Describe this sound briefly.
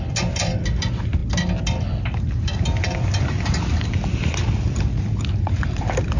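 Light scattered clicks and taps of a hand working the adjusting nut and linkage on a manual pallet jack's hydraulic pump head.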